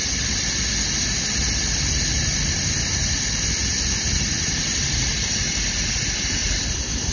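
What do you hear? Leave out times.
Compressed air hissing at a car tyre's valve as the tyre is inflated, over a steady low rumble.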